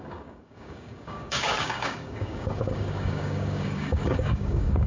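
Handling noise from a camera being picked up and moved: a burst of rustling about one and a half seconds in, then scattered knocks and clicks from fingers and the mount near the end.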